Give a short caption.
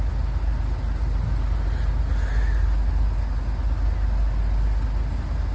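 Road traffic: a steady low rumble of vehicles.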